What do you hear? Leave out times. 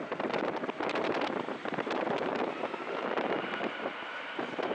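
Gusty wind buffeting the microphone in loud bursts.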